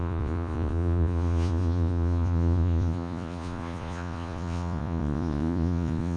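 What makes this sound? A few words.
boat motor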